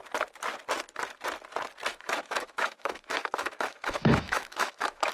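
A rapid series of short, sharp knocks, about four a second and uneven in loudness, with one louder thud about four seconds in; they stop suddenly shortly before the end.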